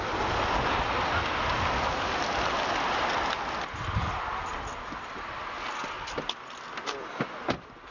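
Car driving up with a steady rush of tyres and engine that dies away after about three and a half seconds. A dull thump follows, then a scatter of sharp clicks and rattles.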